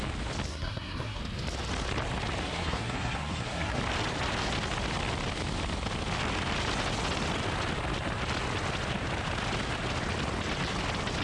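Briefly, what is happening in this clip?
Wind rushing loudly over the microphone of a motorcycle at road speed, over the steady low hum of the motorcycle's engine.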